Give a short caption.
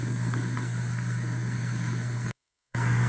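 Steady low electrical hum with faint hiss from the recording's background noise.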